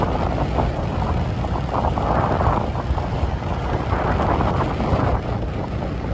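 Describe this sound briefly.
Wind buffeting the microphone: a loud, uneven rushing noise, heaviest in the low end, that swells and eases with the gusts.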